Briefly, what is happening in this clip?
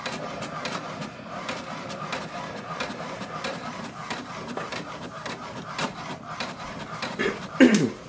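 HP DeskJet 2842e inkjet all-in-one printing a copy: the print carriage and paper-feed motor whirr steadily with rapid clicking as the page is printed.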